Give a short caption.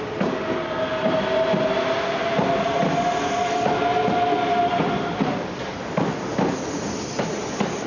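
Osaka Municipal Subway 66 series electric train moving along the station platform, its wheels clacking over rail joints and points in a steady rhythm.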